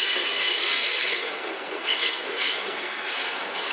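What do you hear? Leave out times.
Steel wheels of a slow freight train (a Koki 107 container flat wagon and an HD300 hybrid shunting locomotive) squealing against the rails as they pass close by: several high squealing tones at once, with a few sharp knocks.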